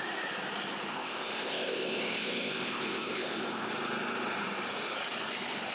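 Steady outdoor ambience among trees: an even hiss with a faint high insect drone, and a few soft clicks in the last couple of seconds.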